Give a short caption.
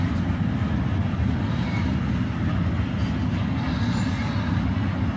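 Freight train running steadily, a constant low rumble with no clear change in pitch or strength.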